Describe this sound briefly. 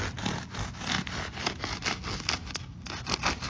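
A knife sawing back and forth through crusty baguette-style rolls on a wooden cutting board, in rapid scraping strokes with a few short pauses between cuts.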